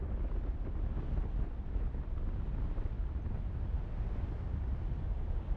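Wind rushing over a camera microphone in paraglider flight: a steady, loud low buffeting rumble with no pauses.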